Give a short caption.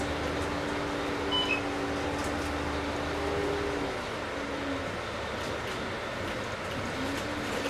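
Volvo Olympian double-decker bus heard from inside while under way: a steady diesel engine drone over road noise, with light rattles.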